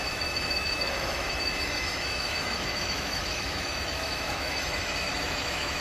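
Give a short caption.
CNC wood turning lathe running, its electric spindle motors giving a steady whine of several high tones over an even hiss, with no change in pitch or level.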